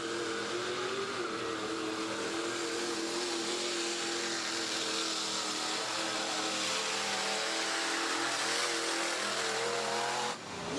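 Mud-bog Jeep's engine held at high revs as it plows through the mud pit, over a hiss of spraying mud and water. The engine note rises slightly late on, then breaks off suddenly near the end.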